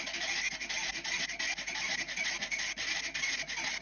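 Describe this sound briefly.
Hacksaw cutting through a 3 mm metal rod clamped in a bench vise.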